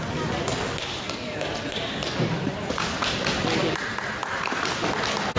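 Indistinct chatter of people in a gym, with scattered light taps and clicks.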